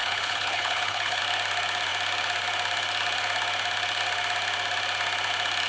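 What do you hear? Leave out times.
A steady mechanical whirring drone that holds several constant tones, from a low hum to a thin high whine, unchanging in level throughout.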